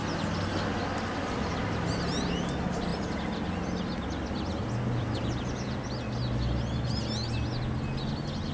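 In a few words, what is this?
traffic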